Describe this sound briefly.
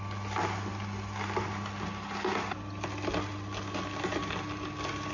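Omega horizontal masticating juicer running with a steady low motor hum while its auger crushes carrot sticks pushed down the feed chute, giving irregular cracking and crunching snaps throughout.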